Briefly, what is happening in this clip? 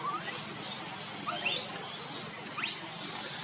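Baby macaque calling: a string of short, high squeaks that sweep sharply upward.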